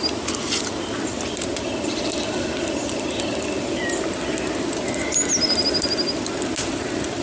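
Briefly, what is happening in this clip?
Knife carving a wooden spoon by a crackling wood fire: scattered sharp clicks and snaps.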